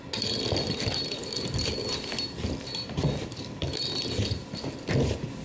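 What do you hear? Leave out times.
A small cat toy ball jingling and clicking as it is batted and rolls across a hardwood floor.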